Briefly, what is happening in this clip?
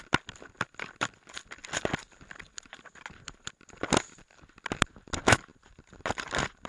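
Dog pushing through forest undergrowth with a camera on it: irregular rustling and crackling of branches, grass and fur brushing right against the microphone.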